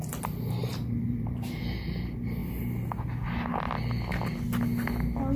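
Footsteps and camera-handling noise: scattered light clicks and scuffs over a low, steady background rumble.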